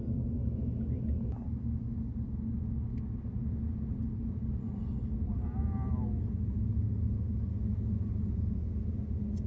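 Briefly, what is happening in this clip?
Road and engine rumble inside a moving car.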